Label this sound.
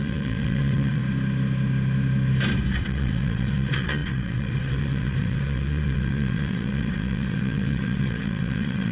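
log splitter engine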